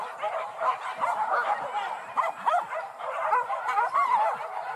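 A pack of hunting dogs on a wild boar hunt yelping and barking, many rapid high calls overlapping without a break.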